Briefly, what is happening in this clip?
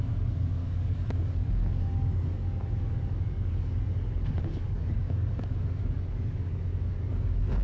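Excavator's diesel engine running steadily under load, a loud low drone heard from inside the operator's cab as the bucket works loose soil.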